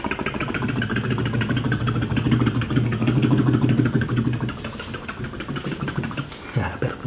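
A man imitating a helicopter with his mouth: a steady low buzz chopped into a rapid pulsing flutter. It is strongest for about five seconds, then weaker.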